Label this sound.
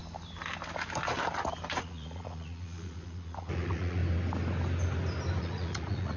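hum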